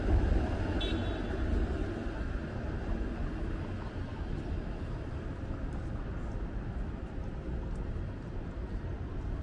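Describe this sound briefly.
Downtown street ambience at a busy intersection.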